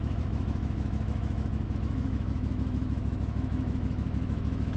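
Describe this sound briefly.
The 23 hp Kohler V-twin engine of a Husqvarna zero-turn mower runs steadily while the mower is driven.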